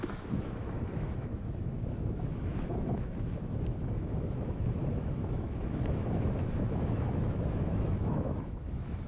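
Wind buffeting the camera microphone as a fat bike speeds downhill on snow: a steady low rumbling roar that holds through the run, with a few faint clicks.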